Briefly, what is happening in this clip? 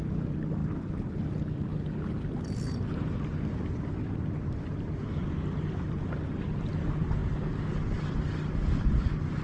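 Fishing boat's diesel engine running steadily under way, a constant low hum mixed with wind on the microphone and the wash of water.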